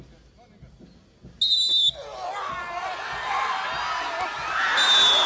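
A referee's whistle sounds one short, sharp blast about one and a half seconds in. A crowd at once breaks into shouting and cheering that grows louder, and a second, longer whistle blast comes near the end as the cheering peaks.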